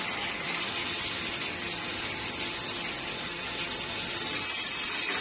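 Machinery of a steel drum band production line running, a loud, steady mechanical noise with a faint hum underneath.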